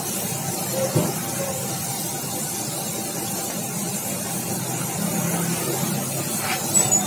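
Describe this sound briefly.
Gravity-feed spray gun hissing steadily as it sprays paint onto a car bumper.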